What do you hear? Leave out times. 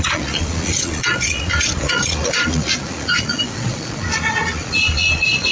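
Steel open-end spanner clicking and knocking on the bolts behind a car's front brake disc as the mechanic turns them.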